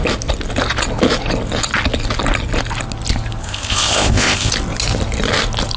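Crispy fried chicken being bitten and chewed close to the microphone: a dense run of sharp crackling crunches.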